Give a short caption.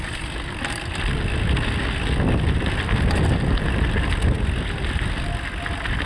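Mountain bike rolling along a wooden plank boardwalk, the tyres rumbling and the bike rattling over the boards.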